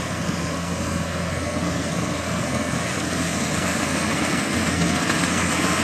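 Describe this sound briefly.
Kubota DC-105X combine harvester's diesel engine and threshing machinery running steadily while cutting rice, growing louder as the machine comes closer.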